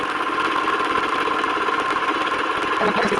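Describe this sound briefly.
Vevor 4500 high-pressure PCP air compressor running steadily, pumping air into an air rifle's reservoir as it fills toward 3,000 psi.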